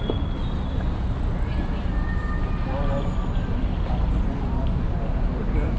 Soundscapes > Nature
Cardiff - Walking From Stone Circle To Otter Statue, Bute Park
City, fieldrecording, Cardiff, Citycentre, urban